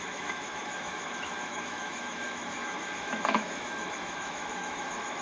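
Steady background hiss with a faint high tone pulsing several times a second, and one brief faint sound a little past halfway.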